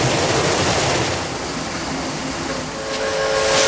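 Steady hiss of water spraying from a center-pivot irrigation line's sprinklers, getting louder near the end. A steady hum joins about three seconds in.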